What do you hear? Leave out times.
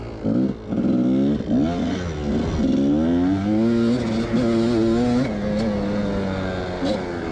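Kawasaki dirt bike engine under way, revving up and easing off again and again, its pitch climbing and dropping with each burst of throttle and gear change.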